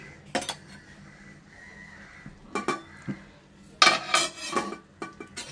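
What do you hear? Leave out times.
Metal ladle stirring chopped fruit in jaggery syrup inside an open pressure cooker.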